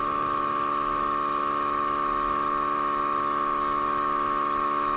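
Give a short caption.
Airbrush compressor running with a steady hum while the gravity-feed airbrush sprays a fine paint mist onto the model.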